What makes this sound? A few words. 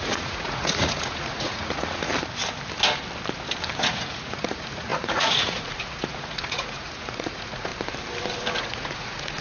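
rain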